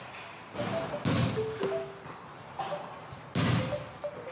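Small rubber basketball bouncing on a wooden floor during bounce passes: two sharp bounces, about a second in and again about three and a half seconds in, each with a ringing echo, and a lighter tap between them.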